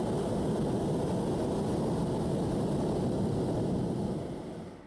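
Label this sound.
balloon burner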